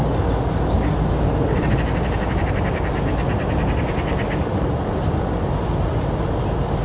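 A rapid rattling animal chatter, about eight pulses a second, lasting roughly three seconds from about one and a half seconds in, over a steady low rumble, with a few faint high bird chirps.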